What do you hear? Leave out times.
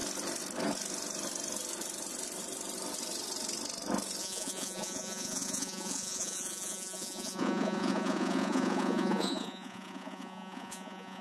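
Wood lathe running with a hand-held turning tool cutting into a spinning log blank: a loud, steady hissing scrape over the motor's hum, with a few sharp knocks.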